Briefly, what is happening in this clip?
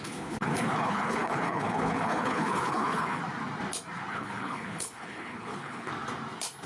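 Hand hammer ringing on a hot steel blade laid on a steel post anvil.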